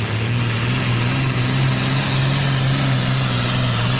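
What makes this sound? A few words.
tractor engine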